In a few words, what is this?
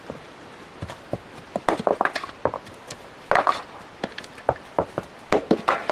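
stones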